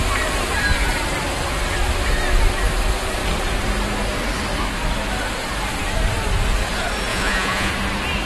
Ares: sound ambience from the balcony in a coast village in the Northwest of Spain
A Coruña, Spain